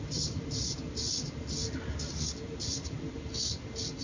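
Straight razor scraping through about three days of stubble in short strokes: a faint, dry rasp about twice a second.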